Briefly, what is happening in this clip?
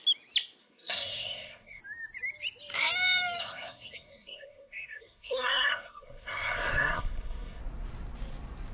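Kittens meowing, several of them one after another.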